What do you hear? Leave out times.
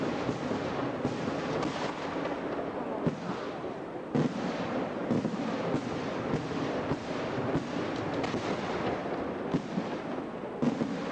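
Dense fireworks barrage: aerial shells bursting one after another in rapid, unbroken succession, a continuous run of bangs with no pause.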